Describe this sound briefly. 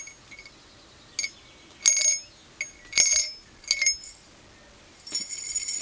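A small metal bell ringing in short, irregular rings.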